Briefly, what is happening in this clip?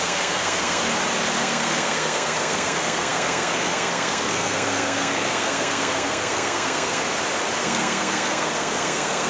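Steady wind rush on the microphone of an open flex-wing microlight in flight. Underneath it runs the faint drone of its Rotax 912 four-cylinder engine at cruise, shifting slightly in pitch.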